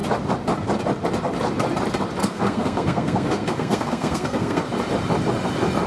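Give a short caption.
LMS Black Five 4-6-0 steam locomotive pulling away with a train: quick, even exhaust beats.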